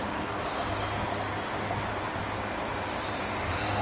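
Sparkling grape juice being poured from the bottle into a wine glass, a steady hissing pour and fizz, under a thin high-pitched whine and a low hum.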